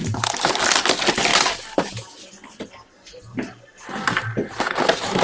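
Hands handling a 2023 Panini Prizm Draft Picks trading card box, its cardboard and wrapper rustling and crunching in two spells with a quiet pause of about two seconds between them.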